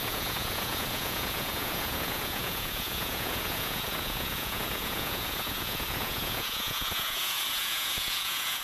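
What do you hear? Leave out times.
Sawmill band saw running and cutting lengthwise through a teak log: a steady hiss of the blade in the wood.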